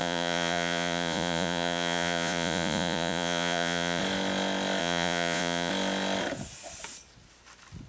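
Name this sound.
air compressor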